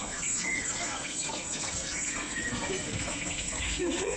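Birds chirping: many short, quick, overlapping calls, with a brief lower call about four seconds in.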